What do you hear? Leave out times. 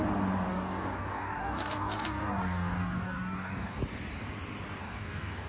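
Cars driving slowly past with their engines running.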